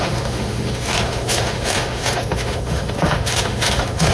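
Wooden spatula stirring crisp fried potato sticks into a creamy mixture in a nonstick pan: scattered rustling, scraping and light knocks, with sharper knocks about a second in, around three seconds in and near the end, over a low steady hum.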